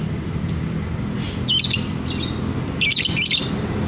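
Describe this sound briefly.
Caged female lovebird chirping in short trills.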